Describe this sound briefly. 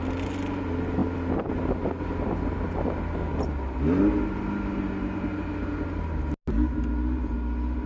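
Ferrari Mondial 3.2's V8 through a custom exhaust, heard from inside the cabin.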